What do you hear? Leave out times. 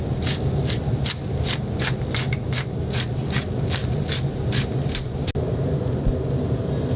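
Bacon-wrapped skewers sizzling on a charcoal grill over a steady low hum.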